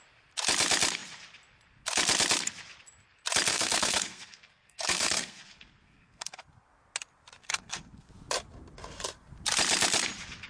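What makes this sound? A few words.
machine gun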